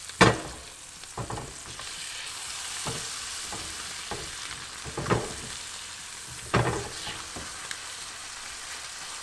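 Blackened fish fillets frying in butter and olive oil in a cast iron skillet, with a steady sizzle. Several sharp clicks and scrapes of a metal slotted spatula on the pan as the fillets are flipped, the loudest about half a second in.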